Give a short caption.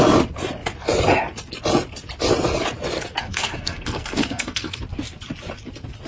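People eating noisily: a steady run of short chewing and slurping mouth sounds.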